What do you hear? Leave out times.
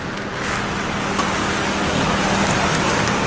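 Steady background noise like road traffic.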